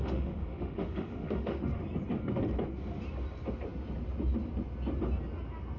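Running noise inside a JR West 273 series limited express electric train: a steady low rumble, with the wheels clicking sharply over rail joints every second or so.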